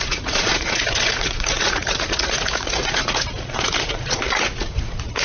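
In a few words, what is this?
plastic bag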